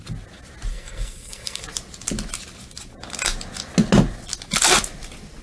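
Foil wrapper of a Panini Illusions football card pack crinkling and tearing as it is ripped open by hand, in short scattered bursts that get louder in the second half.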